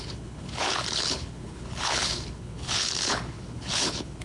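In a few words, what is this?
brush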